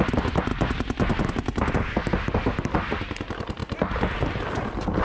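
Paintball markers firing rapid strings of sharp pops, many shots a second, on and off.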